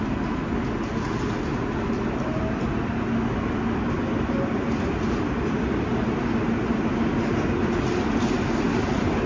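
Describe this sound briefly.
New York City subway L train running along the track, heard from inside the car: a steady rumble of wheels on rail.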